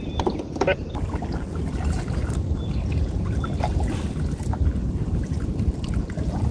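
Kayak paddle strokes dipping and splashing in calm water as a sit-on-top fishing kayak is paddled along, over a steady low rumble.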